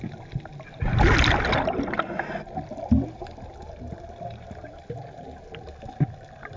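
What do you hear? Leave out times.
Scuba diver's exhaled breath bubbling out of a regulator underwater.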